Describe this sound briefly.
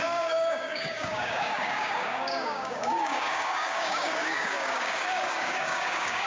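Indoor basketball game sounds.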